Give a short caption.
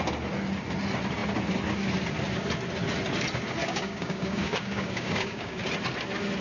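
Concrete mixer pump running: a steady engine hum under the clatter and grinding of its paddles churning wet concrete and gravel.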